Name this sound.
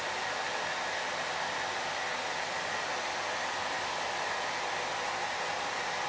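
hair dryer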